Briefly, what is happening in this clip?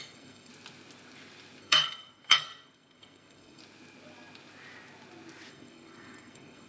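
Chopped raw banana pieces sizzling in a saucepan on a gas stove.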